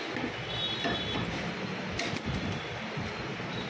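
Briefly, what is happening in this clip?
Heavy butcher's cleaver chopping through goat leg bones and meat on a wooden block: irregular sharp knocks.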